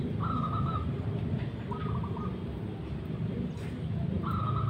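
Zebra dove (perkutut) cooing in short phrases, each a held note followed by a quick stutter of notes, heard twice.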